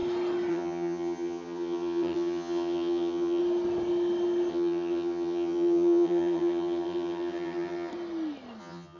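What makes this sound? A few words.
vacuum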